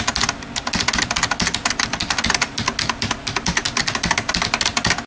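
Rapid typing on a keyboard: a dense run of key clicks, many a second, that starts abruptly and cuts off suddenly just before the end.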